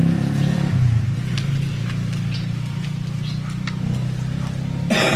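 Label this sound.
engine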